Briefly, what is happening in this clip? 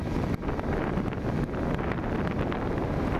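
Steady rush of air buffeting the microphone of a camera carried on a flying FPV Raptor, an electric radio-controlled foam plane, with its motor and propeller running beneath the wind noise.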